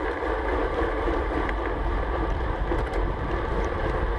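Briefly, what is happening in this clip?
Steady wind rush and road noise on a road bike's handlebar-mounted GoPro, riding at about 40 to 50 km/h.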